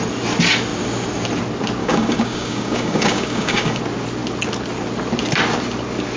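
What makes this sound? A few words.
cardboard box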